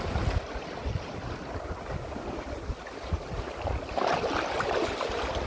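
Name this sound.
sea waves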